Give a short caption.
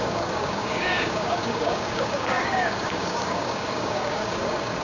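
Scattered distant voices of softball players and spectators calling out, with a few faint knocks.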